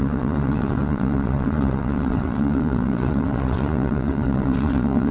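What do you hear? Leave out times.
Tobu 6050 series electric train running at a steady pace: a continuous hum of motors and wheels on the rails, heard from inside the leading car.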